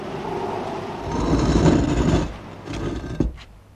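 Heavy stone slab grinding and scraping as it is dragged over the mouth of a tomb, loudest about halfway through. A shorter scrape follows, ending in a sharp knock near the end.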